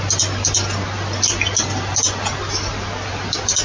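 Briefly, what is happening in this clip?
Computer mouse clicking: about a dozen short, sharp clicks at irregular intervals, many in quick press-and-release pairs, over a faint steady low hum.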